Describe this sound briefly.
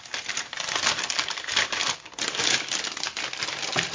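Clear plastic bag holding a plastic model kit sprue crinkling and rustling as it is handled, with many quick crackles.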